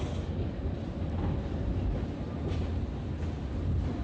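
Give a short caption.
Tram running along its track, heard from inside the car: a steady low rumble of wheels and running gear, with scattered short clicks and rattles.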